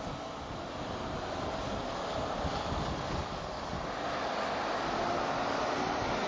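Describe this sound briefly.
Diesel engines of articulated lorries driving past at low speed. A Mercedes-Benz curtainsider tractor unit passes and pulls away.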